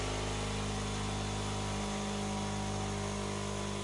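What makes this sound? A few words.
jigsaw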